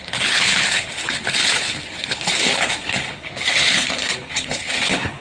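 Clear plastic wrap on a long parcel crinkling and crackling in irregular bursts as hands pull and work at it to unwrap it.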